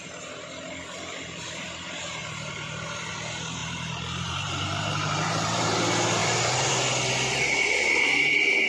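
Diesel engine of a loaded Toyota Dyna light truck pulling slowly toward and past, growing steadily louder as it comes close. A high whine joins in near the end as the truck draws alongside.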